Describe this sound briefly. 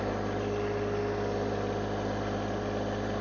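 John Deere 1025R subcompact tractor's three-cylinder diesel engine running steadily as the tractor is driven up onto a flatbed trailer.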